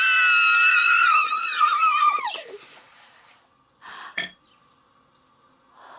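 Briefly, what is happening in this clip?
A young woman screaming.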